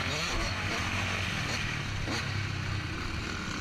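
Motocross dirt bike's engine heard close from the bike itself, revving and climbing in pitch through gear changes under hard acceleration, with wind rushing over the microphone.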